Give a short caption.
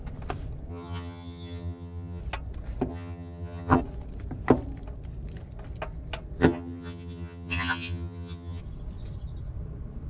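Wooden spoon stirring cauliflower cheese in an aluminium foil tray: irregular light knocks, scrapes and clinks.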